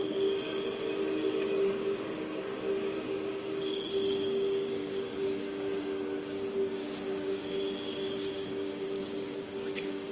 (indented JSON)
{
  "title": "Исаакиевская пл., Санкт-Петербург, Россия - Christmas in St. Isaacs Cathedral",
  "date": "2019-01-07 00:25:00",
  "description": "Christmas in St. Isaac's Cathedral",
  "latitude": "59.93",
  "longitude": "30.31",
  "altitude": "17",
  "timezone": "GMT+1"
}